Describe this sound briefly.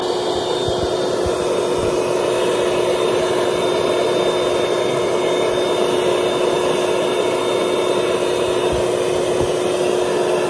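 Intex airbed's built-in electric air pump running steadily, a constant motor tone over rushing air as it blows up the still-soft mattress.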